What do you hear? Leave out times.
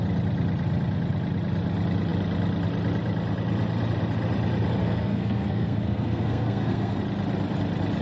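Daihatsu water-cooled diesel engine of a GreenMech wood chipper running steadily.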